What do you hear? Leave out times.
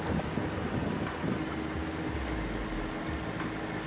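Wind buffeting the microphone and water washing past the hull of a sailing yacht under way, over a steady low hum.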